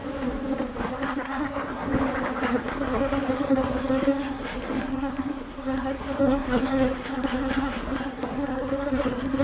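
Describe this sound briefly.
Honeybees buzzing thickly around the microphone during an open-hive inspection: a loud, steady droning hum. The bees are agitated and defensive.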